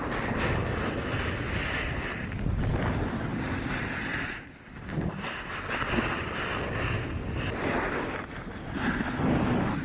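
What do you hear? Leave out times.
Wind rushing over the microphone during a fast descent down a snowy ski slope, mixed with the scraping hiss of sliding over the snow. The noise is loud and uneven, rising and falling as the rider moves.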